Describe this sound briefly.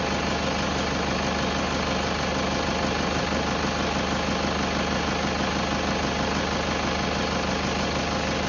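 Vehicle engine idling steadily, an even hum that holds unchanged throughout.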